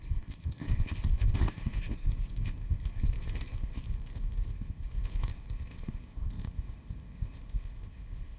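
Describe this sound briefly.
Downhill mountain bike clattering over a rocky dirt trail at speed: tyres crunching on gravel and loose stones, chain and frame knocking over the bumps, under a steady low rumble.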